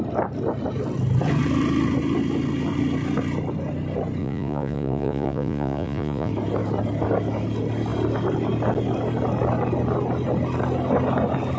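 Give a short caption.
Motorcycle riding at highway speed: the engine runs steadily under heavy wind and road rush on the microphone.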